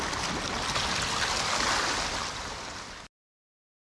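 Sea surf washing against a rocky shoreline, with wind rumbling on the microphone. The sound cuts off abruptly about three seconds in.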